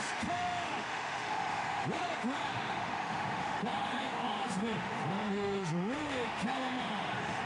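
Large stadium crowd cheering, with single voices yelling out over the steady crowd noise.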